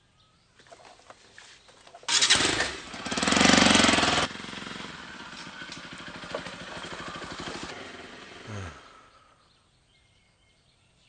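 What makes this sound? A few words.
motorcycle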